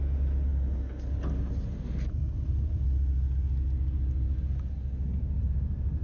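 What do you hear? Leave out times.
Wind buffeting the microphone: a heavy, uneven low rumble.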